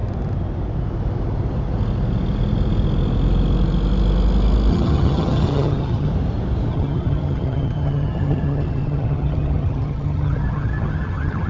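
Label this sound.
siren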